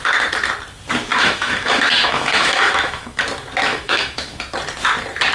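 Rummaging through sheets of cardstock: irregular rustling, flicking and tapping of paper as the sheets are leafed through.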